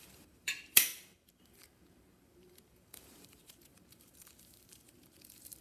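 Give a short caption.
Plastic slime mold being handled and a wedge of clay popped out of it onto slime in a glass bowl: a scatter of sharp clicks and crackles.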